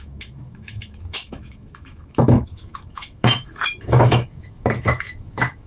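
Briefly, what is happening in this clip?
Metal clicks and clinks from a small transformer being handled and worked at with needle-nose pliers, the pliers' steel jaws knocking and gripping on the transformer's metal frame.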